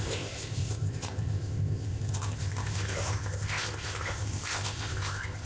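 Soaked, crumbled sand-cement squeezed in the hands and pouring back into a tub of water: sloshing, a gritty trickle and scattered splats and drips. A steady low hum runs underneath.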